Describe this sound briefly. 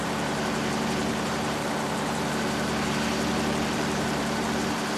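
Gyrocopter's Rotax 532 two-stroke twin-cylinder engine and propeller running steadily in flight, heard from on board.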